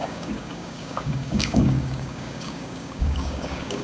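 Close-miked chewing and crunching of crispy fried pork belly (lechon kawali) in kare-kare sauce, with scattered short crackles and a low thump about three seconds in.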